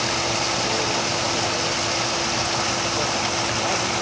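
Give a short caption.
Small garden waterfall pouring steadily into a koi pond, an even rush of falling water, with a steady hum under it.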